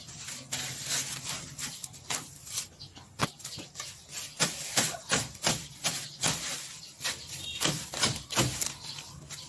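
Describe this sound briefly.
Weeds and grass being chopped and pulled out by hand, heard as many irregular sharp snaps and chops.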